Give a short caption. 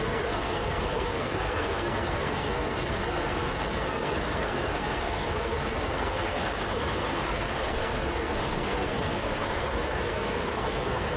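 Steady rushing water, an even hiss without breaks.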